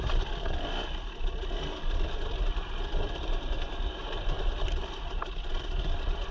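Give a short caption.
Dirt bike engine running steadily as the bike rides a rocky trail.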